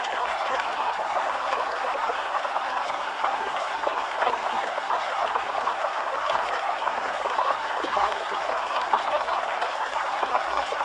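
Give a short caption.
Spring-fed stream rushing steadily, an even, unbroken sound of running water.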